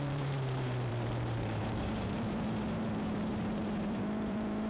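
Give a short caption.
Onboard sound of a Honda CBR1000RR (SC77) inline-four at track speed.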